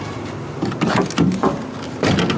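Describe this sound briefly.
Knocks and clicks from a Ford E-150 van's rear cargo doors and latch being handled and shut: about half a dozen sharp knocks.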